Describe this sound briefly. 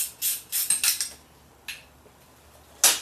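Metal knocks and a short clatter of parts being handled while a mini chopper's front fork is fitted.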